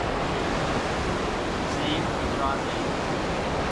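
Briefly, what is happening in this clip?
Surf breaking and washing up a sandy beach, a steady rush of waves, with wind buffeting the microphone.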